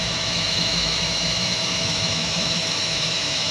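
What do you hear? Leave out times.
Kingroon FDM 3D printer running mid-print.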